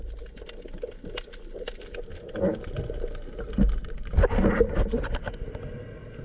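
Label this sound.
water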